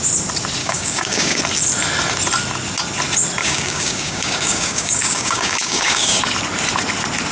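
Light clicks, taps and scratching of small metal parts handled by gloved hands: a carburetor float bowl, gasket and bowl nut being fitted. The sharp clicks are scattered and irregular.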